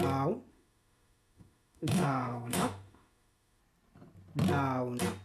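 Acoustic guitar strummed very slowly in a down, down-up, down-up pattern: a single down stroke, then a pair of strokes about one and a half seconds in, then another pair near the end, each chord ringing out and fading between strokes.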